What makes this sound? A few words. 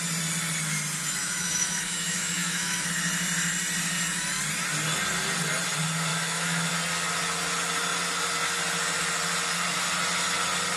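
power saw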